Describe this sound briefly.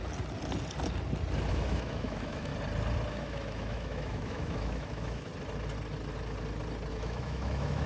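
Scania-Vabis LA82 truck's diesel engine idling with a steady low rumble.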